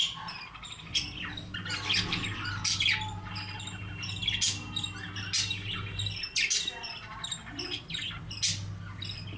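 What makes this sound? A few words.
budgerigar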